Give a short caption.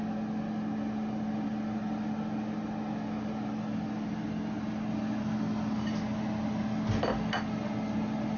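A steady machine hum with a constant pitch.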